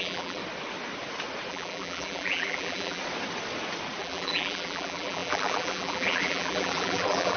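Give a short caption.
Forest ambience.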